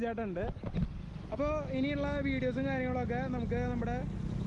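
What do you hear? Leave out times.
Men's voices talking to the camera over a steady low rumble of road noise.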